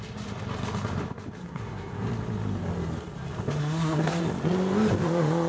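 Toyota Celica rally car approaching at speed and passing close by, its engine getting louder and rising in pitch as it revs, with a short dip in pitch about four and a half seconds in before it revs up again.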